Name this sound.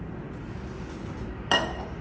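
kitchenware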